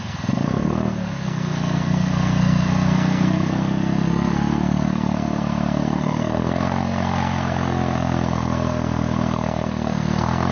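Yamaha Grizzly 700 ATV's single-cylinder engine revving hard while its wheels spin in deep mud, the quad stuck and being pushed. The revs sag and pick up again a few times.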